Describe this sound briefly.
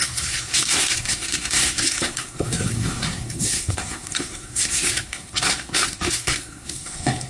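Butter paper crinkling and rustling in irregular crackles as sticky caramelized vermicelli is spooned onto it with a wooden spoon, with light scrapes and taps of the spoon.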